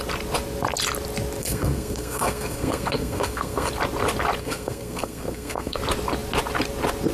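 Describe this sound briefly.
Close-miked biting and chewing of large fresh black grapes: many quick, irregular crisp crunching clicks. A faint steady hum sits underneath.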